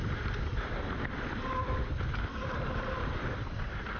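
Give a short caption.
Wind buffeting the camera microphone with the rumble and rattle of a mountain bike rolling fast down a dirt trail over jumps.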